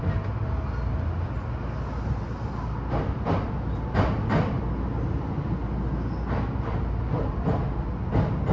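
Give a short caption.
Jōban Line rapid commuter train running at speed: a steady low rumble.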